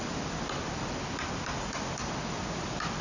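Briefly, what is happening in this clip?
Pileated woodpecker pecking and chiseling into a tree trunk while foraging.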